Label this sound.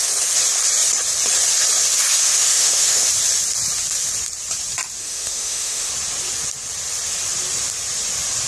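sizzling oil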